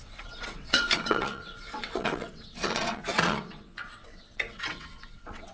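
Hand tools and metal parts clinking and clanking irregularly as an air-conditioner outdoor unit is worked on and taken apart; one clank about a second in rings on for about a second.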